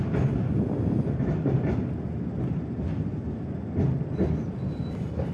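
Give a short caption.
Tatra T3SU tram running along the track, heard from inside the car: a steady rumble of wheels on rails.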